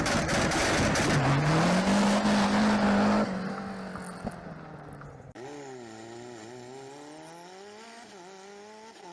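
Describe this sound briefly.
Rally car engine revving hard through the gears, its pitch climbing and dropping again and again with each shift and lift.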